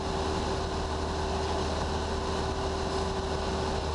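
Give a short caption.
Single-engine Cessna's piston engine and propeller running steadily in flight, heard from inside the cabin as an even, deep drone with a held higher tone.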